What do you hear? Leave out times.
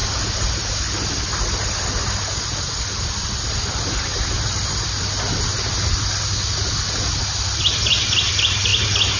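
Steady high-pitched drone of insects, likely crickets.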